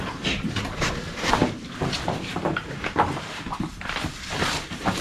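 Careful footsteps on loose rock rubble: irregular crunches and scrapes of stones shifting underfoot.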